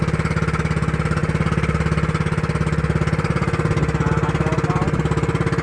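Small fishing boat's engine running steadily with a rapid, even putter.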